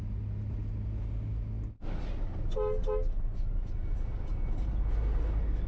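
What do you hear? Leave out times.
Hino truck's diesel engine running steadily under way, heard from inside the cab.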